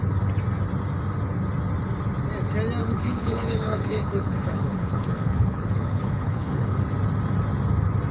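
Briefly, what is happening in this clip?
Car cabin noise while driving: a steady low rumble of road and engine, with faint voices at moments.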